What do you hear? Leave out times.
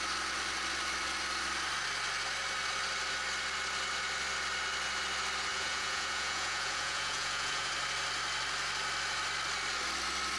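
Case IH Magnum 310 tractor's six-cylinder diesel engine idling steadily, heard close to its vertical exhaust stack.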